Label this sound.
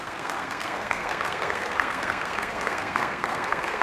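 audience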